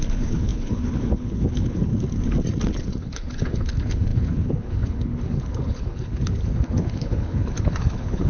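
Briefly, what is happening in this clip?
Wind buffeting the microphone of a camera on a mountain bike riding fast down a dirt trail, over a steady rumble of tyres on the ground, with many sharp clicks and rattles scattered through it.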